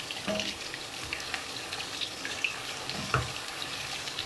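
Mutton kababs shallow-frying in hot oil: a steady sizzle with scattered crackles, while a wooden spatula stirs them in the pan, with one knock a little over three seconds in.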